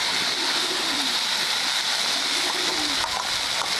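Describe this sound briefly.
Steady rain, an even hiss of falling water.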